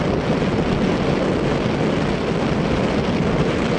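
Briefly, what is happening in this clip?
Motorcycle cruising steadily along a road: a constant, unbroken drone of engine and wind noise.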